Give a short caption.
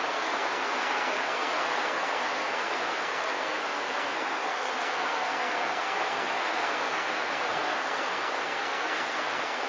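Steady rain falling on coconut palms, an even hiss of rainfall with no breaks.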